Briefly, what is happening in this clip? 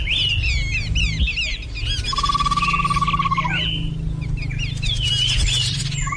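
Bird-lure recording of small babblers calling.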